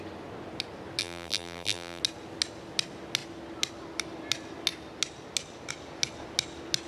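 A hammer driving a tent stake into the ground: a steady series of about eighteen sharp strikes, roughly three a second, ending about six and a half seconds in.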